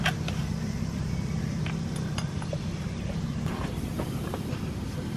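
Miniature 7¼-inch gauge railway train running along the track: a steady low rumble of wheels on rail, with scattered light metallic clinks.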